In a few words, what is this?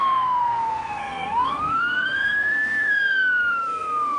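siren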